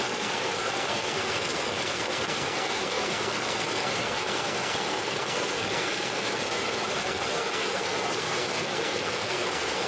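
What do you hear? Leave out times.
River water rushing over rocks and small falls: a steady, even rush that does not change.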